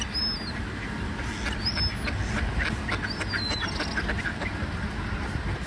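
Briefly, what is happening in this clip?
Mallard ducks quacking in a flock.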